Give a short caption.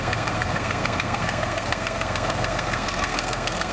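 New Holland 8080 combine harvester and John Deere 4440 tractor running side by side while the combine unloads grain into the tractor's trailer.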